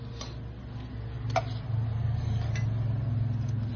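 Steady low mechanical hum that grows louder about two seconds in, with a few light metal clicks as a motorcycle cylinder head with its camshaft fitted is handled.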